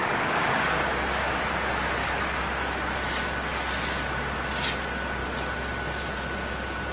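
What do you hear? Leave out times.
Caterpillar 385 long-front demolition excavator at work, its Cat 3456 diesel engine and hydraulics running steadily under load while the demolition tool breaks up concrete floor slabs, with scattered sharp cracks and clatter of falling debris.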